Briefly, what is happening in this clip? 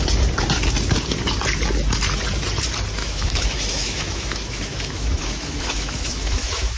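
Hooves of horses walking on a dirt and mud trail.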